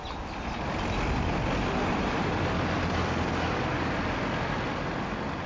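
Road traffic passing on a city street: a steady noise of engines and tyres that swells about half a second in and slowly fades, as a vehicle goes by.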